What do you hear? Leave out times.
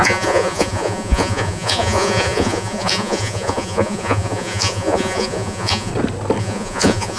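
Close-up eating sounds of two people chewing fried chicken and rice: wet chewing with frequent sharp, irregular mouth clicks and smacks. A steady low hum runs underneath.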